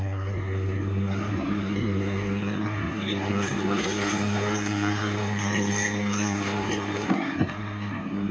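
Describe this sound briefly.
Komatsu PC200 hydraulic excavator's diesel engine running steadily under load while the bucket digs gravel.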